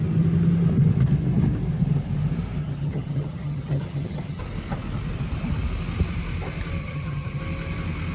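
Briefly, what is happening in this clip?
Pickup truck with a snow plow running while pushing snow.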